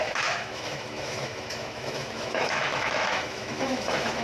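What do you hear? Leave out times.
Ceramic filter rings rattling and clinking as they are poured from a crinkling plastic bag into an overhead aquarium filter compartment. A couple of sharp clicks come first.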